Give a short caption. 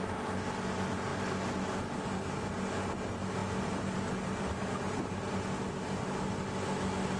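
Tour boat's engine running steadily under way, a constant drone with the rush of water and wind over it.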